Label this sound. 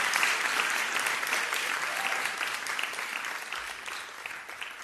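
audience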